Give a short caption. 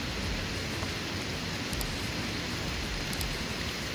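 Steady, even hiss of rain falling on the forest around the camp.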